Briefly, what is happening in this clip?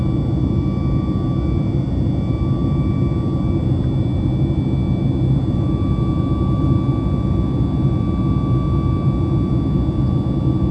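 Jet engine and airflow noise inside the cabin of a Boeing 737 MAX 9, its CFM LEAP-1B turbofans running steadily. A loud, even low rush with thin steady whining tones over it.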